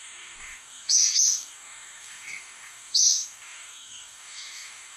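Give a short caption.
Forest ambience: a steady high-pitched insect drone.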